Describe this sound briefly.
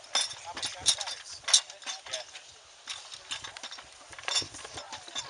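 Two-wheeled field gun being hauled over grass by hand.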